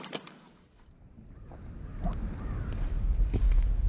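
A plastic trash bag rustling briefly as it is set down, then, after a short quiet gap, footsteps in leaf litter over a low rumble on the microphone that grows steadily louder.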